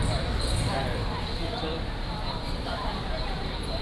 Taitung Station, Taiwan - In the station lobby
In the station lobby
Taitung City, Taitung County, Taiwan, 6 October 2014